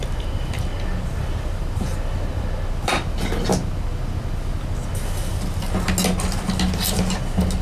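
Small clicks and clatter of sculpting tools being handled on a desk: one sharp click about two and a half seconds in, then a run of lighter clicks in the second half, over a low steady hum.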